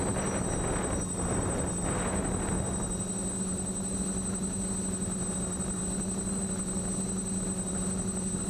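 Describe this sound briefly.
TBS Discovery quadcopter's electric motors and propellers whining steadily, heard from the camera on board, the pitch shifting a little with the throttle.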